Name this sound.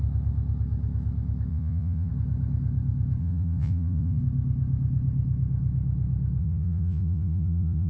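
car engine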